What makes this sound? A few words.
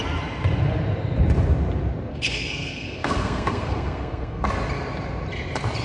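badminton racket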